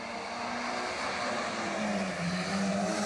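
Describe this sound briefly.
Small rally hatchback's engine driven hard as the car approaches, growing louder.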